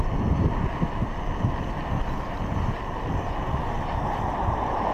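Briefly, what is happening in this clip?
Wind rushing and buffeting on a GoPro's microphone while riding a bicycle along an asphalt road, with steady tyre and road rumble.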